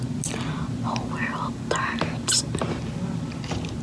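A girl's soft whispering, with a sharp click about half a second in and a few softer clicks near the middle, over a low steady hum.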